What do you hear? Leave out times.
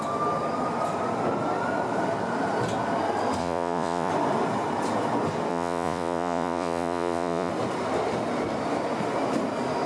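The Perce-Neige funicular running fast down its tunnel, heard from inside the car: a steady rush and rumble of wheels on rail.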